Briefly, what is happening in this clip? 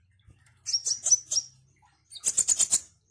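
Male copper-throated sunbird (kolibri ninja) singing vigorously.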